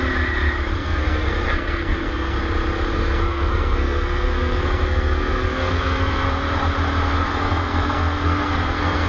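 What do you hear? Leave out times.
Go-kart engine running, recorded from onboard the kart, its pitch rising and falling repeatedly as the kart accelerates and slows through the bends, over a heavy low rumble.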